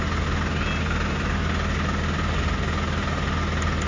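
Hino FG 235 JJ truck's diesel engine idling with a steady low rumble.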